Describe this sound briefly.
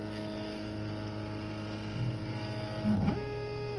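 X-Carve CNC router's Z-axis stepper motor whining steadily as it drives the V-bit down onto the touch-probe plate during Z zeroing.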